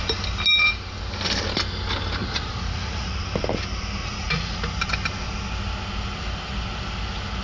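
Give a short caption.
Hydraulic floor jack being handled and pumped under a trailer tongue: scattered metallic clicks and clanks.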